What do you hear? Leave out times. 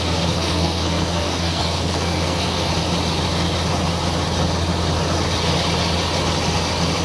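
Rice combine harvester running under load while it cuts rice, heard from on board: a steady low engine hum under a constant hiss of the machinery.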